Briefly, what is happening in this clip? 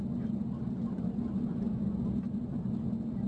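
Steady cabin drone of an Airbus A350-900 taxiing, heard from inside the cabin: its Rolls-Royce Trent XWB engines at low taxi power and the rumble of the wheels rolling on the taxiway.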